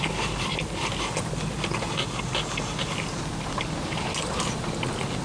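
Close-up chewing of a mouthful of burger, with a loud crunch just after the start, a sharp click about half a second in and small wet mouth clicks after that.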